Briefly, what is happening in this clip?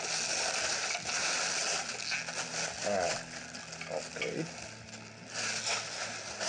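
Plastic packaging wrap crinkling and crackling steadily as hands pull and tear it off crash-bar parts.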